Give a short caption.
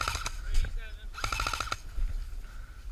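Airsoft rifle firing two short full-auto bursts of rapid clicks.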